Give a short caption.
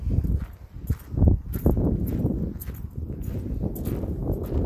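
Footsteps of a person walking outdoors, with irregular clicks over a low, uneven rumble on the handheld phone's microphone that grows louder after the first moment.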